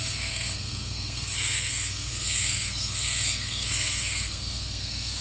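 Makita angle grinder with a thin cutting wheel grinding into a steel plate letter cutout. The grinding comes in repeated strokes roughly every two-thirds of a second over the steady run of the motor.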